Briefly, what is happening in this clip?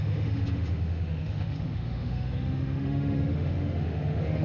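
A car driving, its engine running with road noise and the engine note rising and falling with speed.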